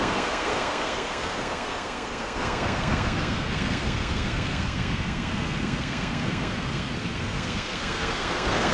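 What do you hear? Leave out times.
Ocean surf breaking and washing over a rocky volcanic reef shelf.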